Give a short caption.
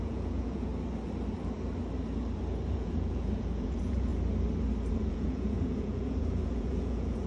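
Steady outdoor background noise with a low rumble, picked up by a handheld phone microphone during a walk.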